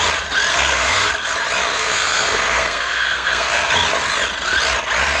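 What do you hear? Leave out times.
A 1/16-scale 4WD electric RC drift car running on carpet, its motor and gears whining. The pitch rises and falls repeatedly as the throttle is worked.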